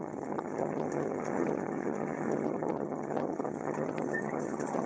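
Wheeled dog cart rolling over asphalt behind a team of trotting Alaskan Malamutes: a steady rumble of the wheels on the road, mixed with the dogs' footfalls.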